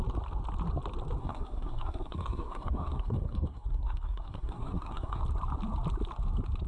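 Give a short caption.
Muffled rumbling water noise picked up by a camera held underwater: a continuous dull wash of moving water with fine crackle, heard with the highs cut off.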